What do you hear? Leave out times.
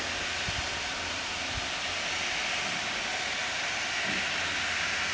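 Steam locomotive blowing off steam: a steady hiss, with a few soft knocks.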